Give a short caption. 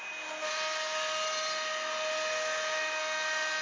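Makita trim router on a CNC machine cutting a circular hole through plywood.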